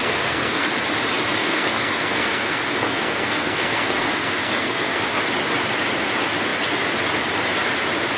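Heavy hailstorm with rain: a dense, steady clatter of hailstones and rain pelting onto roofs and concrete.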